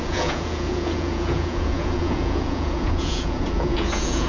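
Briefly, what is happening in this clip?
Steam locomotive 49671 (JNR Class 9600) moving forward under compressed air instead of steam.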